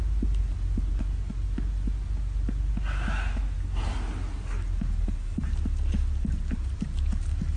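A horse sighing: a long breathy exhale through the nostrils about three seconds in, in two pushes. Under it runs a steady low hum and a string of small, irregular clicks.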